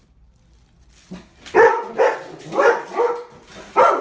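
A dog barking, about five loud barks in quick succession starting a little under two seconds in.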